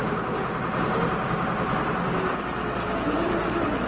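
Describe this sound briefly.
Diesel engines of a tracked excavator and a vibratory road roller running steadily as the excavator pushes the roller up a rough gravel road.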